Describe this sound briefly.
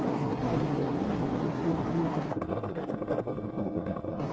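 Small boat's engine running under way, a steady drone beneath heavy wind and water noise.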